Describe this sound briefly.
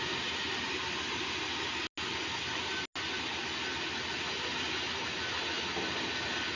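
Large sawmill band saw running and ripping Merbau hardwood planks.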